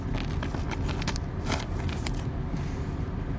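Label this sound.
card holder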